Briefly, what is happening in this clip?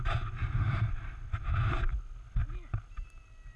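Tabby cat meowing several times, short pitched calls, some held flat and some wavering.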